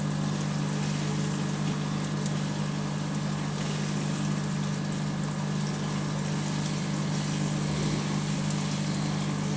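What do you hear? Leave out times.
Aquarium pump or filter humming steadily, with water trickling and bubbling in the tank.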